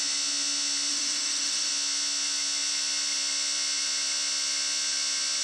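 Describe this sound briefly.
Four fuel injectors on a flow-test bench pulsing rapidly together, a steady high-pitched buzz with the hiss of their spray, as they fill graduated cylinders with test fluid.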